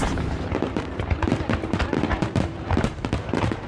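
Fireworks going off: a rapid, irregular string of sharp bangs and crackles, several a second.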